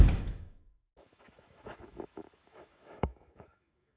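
A heavy thump right at the start that dies away within about a second, then a run of light knocks and clatter with one sharper knock about three seconds in.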